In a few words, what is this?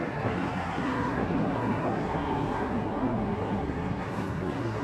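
engine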